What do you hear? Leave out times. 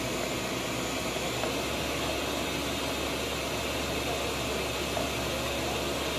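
Ninja blender motor running steadily at speed, chopping kale with a little water.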